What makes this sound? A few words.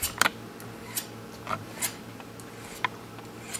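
metal file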